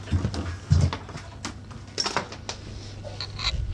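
Doberman puppy scuffling on a bed: sheets rustling, paws scratching and a few soft thumps at irregular moments.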